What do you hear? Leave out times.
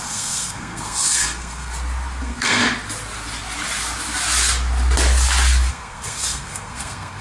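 White plastic frame tubes being handled and slid against each other.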